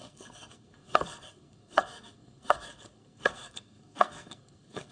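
Chef's knife cutting raw beef brisket into chunks on a wooden cutting board. The blade knocks on the board in a steady series, about one stroke every three-quarters of a second.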